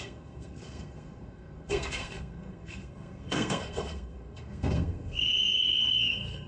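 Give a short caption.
Tennis ball knocking off a cricket bat, tiled floor and wooden door in a small hard-walled room: a series of sharp, irregular knocks with a short echo.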